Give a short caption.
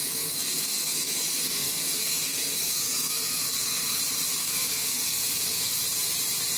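Large vertical band saw ripping a wooden log slab as it is fed through the blade: a continuous hiss with a steady high tone that holds the same level throughout.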